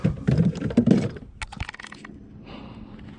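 Handling noise in a kayak: a dense burst of knocks and scrapes from about half a second to one and a half seconds in, then a few sharp clicks and lighter ticks.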